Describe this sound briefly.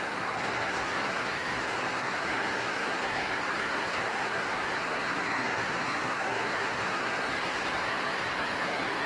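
Mountain stream rushing steadily.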